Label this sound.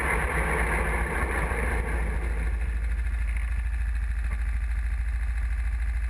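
go-kart engine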